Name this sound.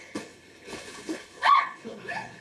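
human voice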